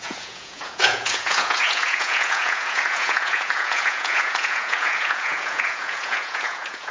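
Audience applauding, starting about half a second in, holding steady, and fading out near the end.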